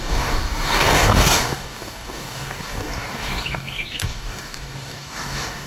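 Handling noise from a spinning rod and reel in gloved hands: a swell of rustling about a second in and a single sharp click about four seconds in, over a faint low hum. A few faint bird chirps come just before the click.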